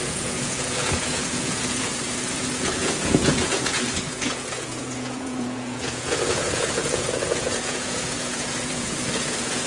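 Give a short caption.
Shark upright vacuum cleaner running on carpet, sucking up small scattered debris that clatters and rattles through the machine.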